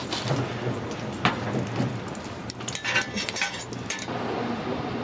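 Metal tongs clinking and tapping against a steel griddle and rack while a hotteok is folded into a paper cup. One sharp clink comes near one and a half seconds in, then a quick cluster of clinks between two and a half and four seconds in.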